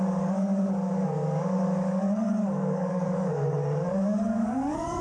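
Brushless motors and propellers of a 6S FPV freestyle quadcopter whining close to the onboard camera, the pitch stepping up and down as the throttle changes. Near the end the whine climbs sharply, then drops abruptly.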